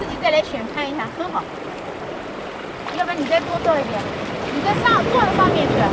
磯崎村, Fengbin Township - Small pier
Small pier, Sound of the waves, Very Hot weather
Zoom H2n MS+XY